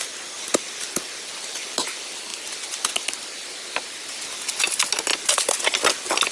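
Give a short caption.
Bamboo poles and sticks being handled, giving scattered dry knocks, clicks and rustles among dead leaves.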